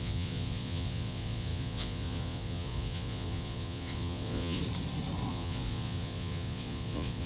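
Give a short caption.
Slices of meat sizzling steadily on a hot flat griddle, with a few light clicks and scrapes of the cooking utensils as the slices are turned.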